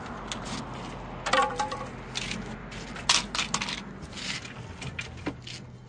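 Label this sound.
hand saw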